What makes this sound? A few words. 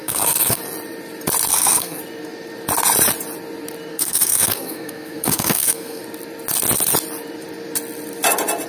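welding arc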